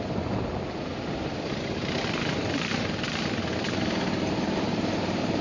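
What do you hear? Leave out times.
ATV engine running steadily while riding along, a dense continuous rumble.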